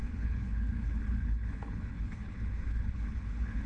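Motorcycle engine running steadily while riding along the road, with a low rumble of wind buffeting the microphone.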